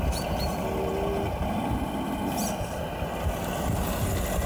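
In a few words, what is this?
RC car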